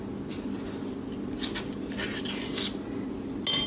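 Metal tablespoons scraping faintly through sticky dough in a bowl, then one sharp, ringing clink of a spoon against the bowl near the end.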